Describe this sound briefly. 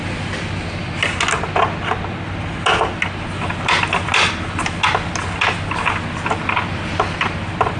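Screwdriver turning out the Phillips screws that hold the motor down in a Hoover upright vacuum: a string of small, irregular clicks and scrapes.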